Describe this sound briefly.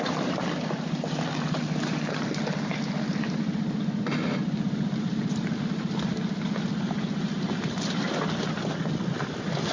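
Toyota Land Cruiser engine idling steadily, heard close to the truck.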